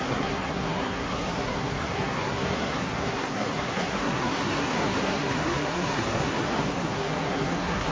東港村, Zhuangwei Township, Yilan County - On the beach
Sound of the waves, River to the sea, On the beach
Zoom H2n
18 November 2016, ~16:00